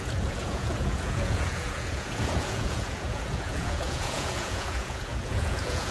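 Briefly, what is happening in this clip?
Lakeside boat-ramp ambience: wind rumbling on the microphone over water lapping against the dock and boats, with boat motors running in the background.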